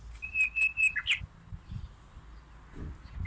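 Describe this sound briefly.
A songbird chirping in short runs of clear whistled notes.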